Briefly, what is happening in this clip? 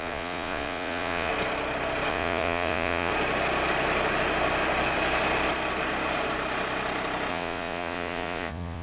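An excavator-mounted hydraulic plate compactor vibrates against packed earth with a dense, steady mechanical noise.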